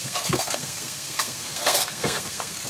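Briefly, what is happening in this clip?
Knocks and clatter of a galley drawer being rummaged for onions and a plastic cutting board being set down on the counter, over a steady hiss.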